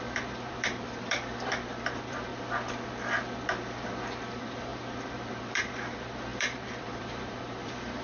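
Knife clicking and tapping against a glass baking dish while cutting through a pot roast: about ten short, sharp clicks, the two loudest about five and a half and six and a half seconds in, over a steady low hum.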